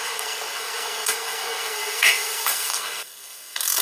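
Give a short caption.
Irregular sharp clicks and knocks of plastic and metal parts being handled as a car battery and its terminal fittings are refitted, about a dozen in all.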